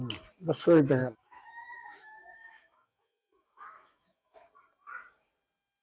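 A person's voice speaks briefly and loudly at the start. Then a rooster crows faintly in the distance for about a second, followed by a few faint short sounds.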